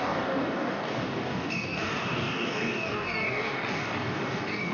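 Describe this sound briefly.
Basketball game sounds echoing in a large gym hall.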